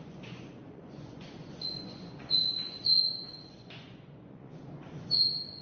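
Chalk writing on a green chalkboard: soft scratching strokes, and four short, high-pitched squeaks of the chalk in the middle and near the end.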